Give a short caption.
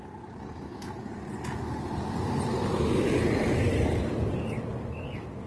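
A dog barking off and on, short barks in groups of two or three, over steady outdoor background noise.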